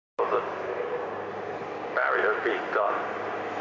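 A race commentator talking over the circuit public-address loudspeakers, with a steady low vehicle drone underneath; the sound cuts in abruptly just after the start, out of silence.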